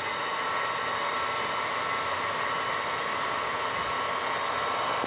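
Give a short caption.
Model train running on its track: a steady whir of the locomotive's electric motor and gearing with wheels rolling on the rails.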